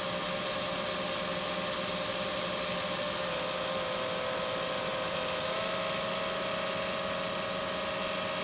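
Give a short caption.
FPV drone's electric motors and propellers whining steadily in flight.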